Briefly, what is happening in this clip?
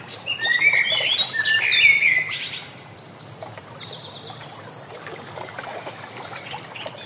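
Several wild birds chirping and singing.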